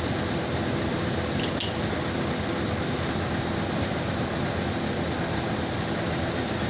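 Two sharp metallic clinks, one about one and a half seconds in and one near the end, from steel recovery rigging being handled on a wrecked truck cab, over a steady background noise.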